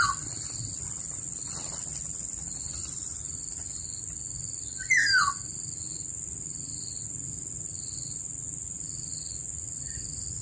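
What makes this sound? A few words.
oriole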